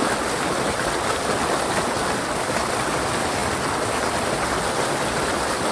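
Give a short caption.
Steady rush of a river's flowing water, an even unbroken wash of sound.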